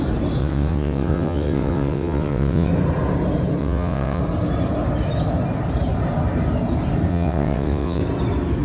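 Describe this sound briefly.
Outdoor ambience: a steady low background rumble with faint, scattered bird chirps throughout.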